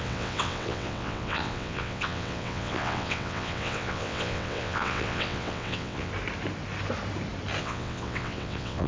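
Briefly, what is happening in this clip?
Close-miked chewing and wet mouth clicks and smacks as a person eats pieces of roast pork in chili blood sauce, picked up with the fingers.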